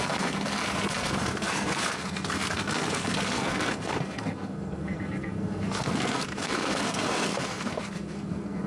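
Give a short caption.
Dense crackling and rustling handling noise inside a car while it is searched, over the steady hum of the car's idling engine. A faint beeping tone repeats a few times.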